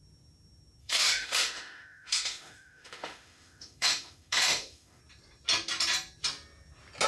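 Sharp metallic clanks and knocks, about ten spread over several seconds, some ringing briefly, from the steel mounting plate and bolts of a lift's power-unit cart being handled and taken apart. The loudest clank comes about a second in.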